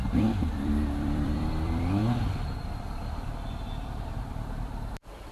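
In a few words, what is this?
motorcycle engine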